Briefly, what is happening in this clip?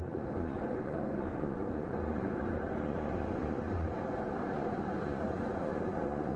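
Experimental electroacoustic performance: a loud, steady drone of layered held tones over a deep rumble.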